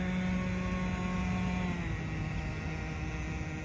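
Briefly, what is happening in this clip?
Nitro RC boat's small two-stroke glow engine running at speed with a steady high whine.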